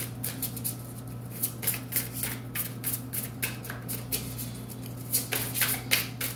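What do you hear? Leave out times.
A tarot deck being shuffled by hand, heard as irregular runs of quick card flicks and snaps with short pauses between them. A steady low hum runs underneath.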